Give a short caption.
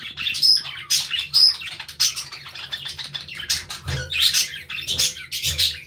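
A flock of budgerigars chattering, with many overlapping short, sharp chirps and squawks that run on without a break.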